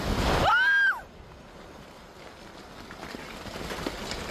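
Loud rushing rumble of earthquake shaking, with a single high-pitched cry that rises and falls in pitch about a second in. It cuts off abruptly to a quieter rushing noise with scattered knocks, typical of debris falling from a building, which grows louder near the end.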